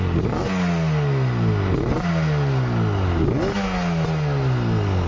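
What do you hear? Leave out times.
Two-stroke motorcycle engine with an expansion-chamber exhaust, running steadily.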